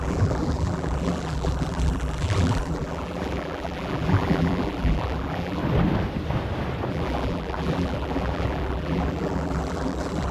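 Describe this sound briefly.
Water rushing and splashing along a moving boat's hull with wind buffeting the microphone, over a steady low engine hum.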